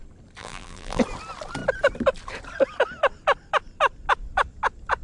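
A bird calling a long series of short, evenly spaced notes, about four a second, starting about a second in and slowing slightly toward the end.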